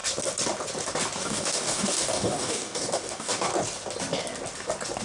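Chinese crested puppies at play: irregular scuffling and light clicking as they move about and tussle.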